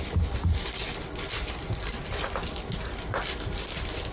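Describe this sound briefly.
Young puppies playing with plush and fleece rope toys on a wooden floor: scattered light thumps, paw patter and toy rustling.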